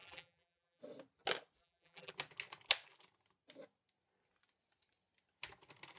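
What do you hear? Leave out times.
Hard plastic parts of a combining toy robot being handled and clicked into place: rattling clicks and snaps in three spells with short pauses.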